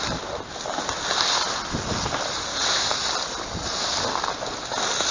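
Dry grass and brush rustling and crackling as a person pushes through it on foot, with wind on the microphone. The hiss swells and fades with each step.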